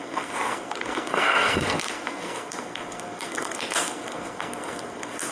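Clear plastic masking film crinkling and crackling as hands handle it and press it down over a model jet's fuselage, with a few sharp clicks and taps among the rustling.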